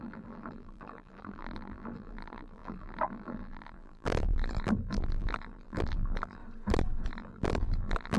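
Outrigger canoe being paddled hard: water rushing and the paddle working, then from about halfway a run of loud, rhythmic splashes, under a second apart, in time with the paddle strokes.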